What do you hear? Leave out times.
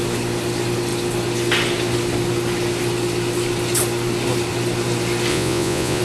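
Water-circulating pump motor of an Armfield pipe-flow rig running with a steady hum. There are a couple of light clicks as small ball valves on the manometer tapping manifold are turned.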